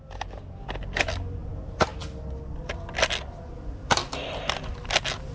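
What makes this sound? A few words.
toy gun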